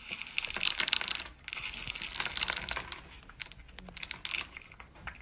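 Dry cat kibble clicking and rattling against a plastic bowl as a cat scoops it out with its paw, with the crunch of the cat eating. The clicks come in short spells of rapid clatter with brief pauses between them.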